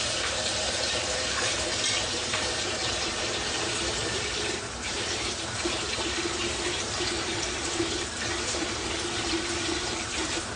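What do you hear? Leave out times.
Steady sizzle of thick aubergine slices frying in plenty of hot oil, with a few sharp clicks and knocks.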